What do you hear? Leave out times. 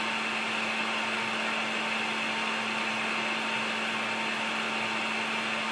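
Hot air rework station blowing steadily, a constant rush of air over a steady motor hum, as it reflows the solder paste on a freshly reballed chip at 380 °C and 40% airflow.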